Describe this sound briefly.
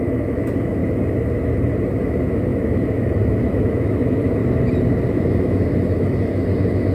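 Steady low rumble of a car idling and creeping in slow traffic, heard from inside the cabin.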